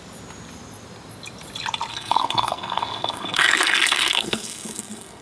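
Tea poured from a camping kettle into a stainless steel mug. The liquid trickles and fills the mug, growing louder and splashier for about a second before it stops.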